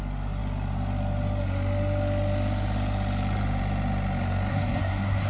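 Sany SY35U mini excavator's diesel engine running steadily as the machine swings its cab round and moves on its tracks, growing slightly louder about one and a half seconds in.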